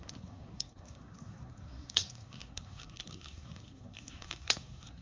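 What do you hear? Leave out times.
Scattered sharp clicks and a few short, high chirps over quiet background noise.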